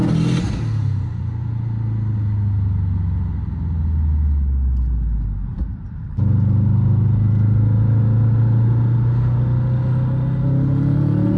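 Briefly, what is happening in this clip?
Big-turbo Subaru WRX's turbocharged flat-four engine making two hard pulls.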